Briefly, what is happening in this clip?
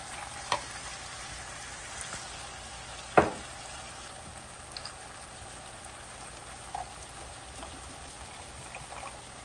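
Chicken pieces frying in oil in a nonstick pan, a steady sizzle.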